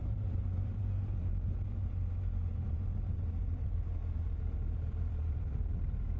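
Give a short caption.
Vehicle engine running steadily under way, with road noise.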